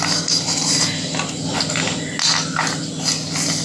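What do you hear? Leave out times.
Flat metal spatula stirring and scraping thick moong dal halwa in a pan, giving irregular clicks and scrapes of metal on metal, over a steady low hum.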